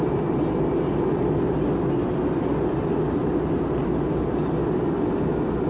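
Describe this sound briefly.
Cabin noise of an Airbus A320 in flight, heard from a window seat beside the wing-mounted engine: engine and airflow noise make a steady, even drone, heaviest in the low-to-middle range.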